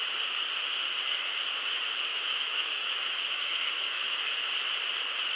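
Chorus of many frogs calling at once, blending into a dense, steady din without breaks.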